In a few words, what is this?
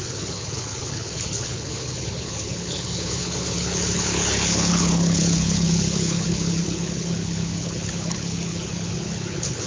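vehicle engine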